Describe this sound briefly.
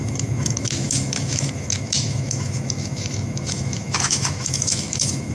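Plastic drinking straws being handled and fitted together, with irregular light clicks and scratchy rustles as the pieces rub and tap against each other.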